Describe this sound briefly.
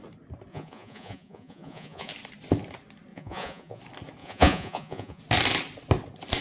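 Clear packing tape on a cardboard box being picked and pulled at by fingers: irregular crinkling, scratching and crackling.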